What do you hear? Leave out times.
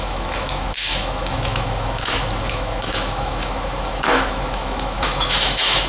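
Kitchen scissors snipping through the fins of a whole snapper.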